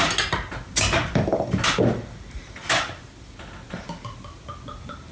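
Beer bottle being opened with a metal bottle opener: several sharp clicks about a second apart, the last near two and a half seconds in. After that, beer is poured faintly into a glass.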